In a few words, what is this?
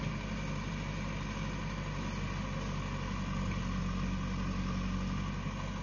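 backhoe loader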